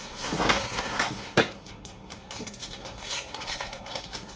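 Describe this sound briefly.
Baseball card pack wrappers crinkling and tearing as they are ripped open, and cards clicking and sliding against each other as a stack is handled. It comes in several bursts of crackle.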